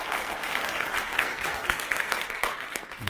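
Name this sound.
applause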